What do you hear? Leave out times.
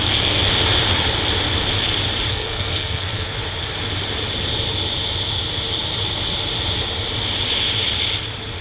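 Honda Nighthawk 750 motorcycle's inline-four engine running under way.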